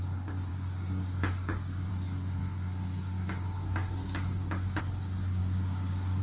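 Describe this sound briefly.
Chalk tapping and scraping on a blackboard as lines are drawn.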